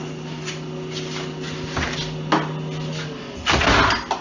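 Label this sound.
refrigerator door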